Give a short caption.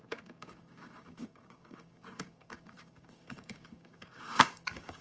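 Cardboard packaging being handled: scattered taps, scrapes and rustles as the flaps of a box are opened and an inner box is slid out.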